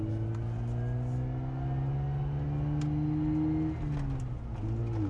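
Mazda RX-8's two-rotor rotary engine, heard from inside the cabin, pulling the car up through the gears while not yet warmed up. The engine note rises steadily, drops with a gear change about three and a half seconds in, dips again, then climbs once more near the end.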